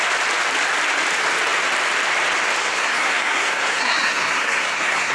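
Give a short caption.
Large audience applauding steadily, a long, even round of clapping.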